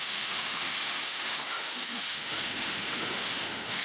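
Heavy-duty aluminum foil rustling and crinkling steadily as it is folded around a piece of smoked meat.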